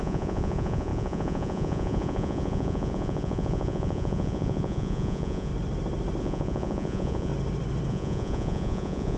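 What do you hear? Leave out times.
Helicopter in flight, heard from aboard: steady rotor and turbine engine noise with a fast blade pulse.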